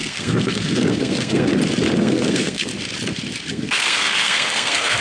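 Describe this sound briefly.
Footsteps and crinkling of plastic bags being carried, with many small clicks and scuffs.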